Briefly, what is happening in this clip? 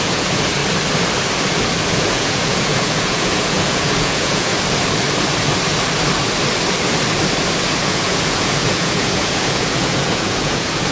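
Sir John Falls, a waterfall pouring into a pool, rushing steadily.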